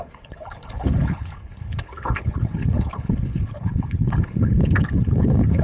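Wind buffeting the microphone over small waves lapping and splashing against a canoe's hull, growing louder toward the end.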